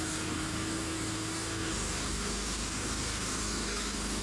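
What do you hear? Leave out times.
Wood-Mizer LT15 Wide portable bandsaw mill running, its band blade sawing lengthwise through an ash log. The drone is steady but changes abruptly a few times.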